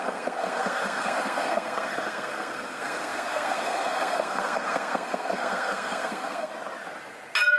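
Alstom Citadis tram running past on its rails, a steady rolling noise that fades away over the last couple of seconds. Near the end, a short, loud ringing tone from the tram's warning bell.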